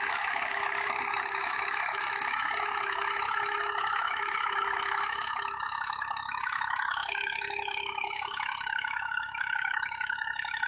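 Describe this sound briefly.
Diesel engine of a 1984-model Massey Ferguson tractor running steadily under load as it pulls an eleven-tine cultivator through tilled soil.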